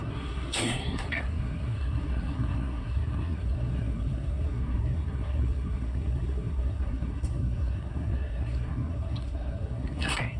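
Gas stove knob turned on, with one sharp igniter click about half a second in, then the burner's steady low rumble; another sharp knock near the end.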